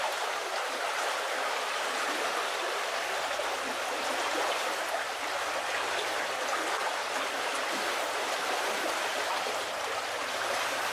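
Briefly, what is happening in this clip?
Shallow river water running over a shingle bed: a steady, even rush and babble of flowing water.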